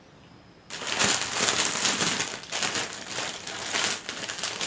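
Thin clear plastic bag crinkling loudly as it is handled and pulled open, starting suddenly about a second in and going on in dense, irregular crackles.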